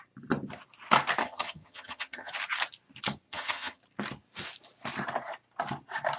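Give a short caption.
An Upper Deck SPX hockey card box being opened by hand, with the plastic wrapping and cardboard torn and handled and the foil card packs pulled out.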